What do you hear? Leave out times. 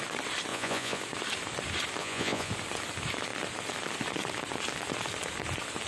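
Steady rain pattering on an umbrella and splashing on a wet road and puddles, a dense crackle of close drop hits.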